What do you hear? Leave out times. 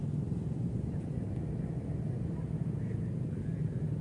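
Steady low rumble of distant road traffic.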